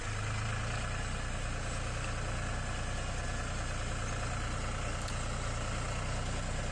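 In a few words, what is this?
tractor engine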